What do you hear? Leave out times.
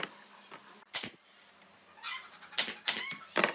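Pneumatic brad nailer firing nails into pine slats.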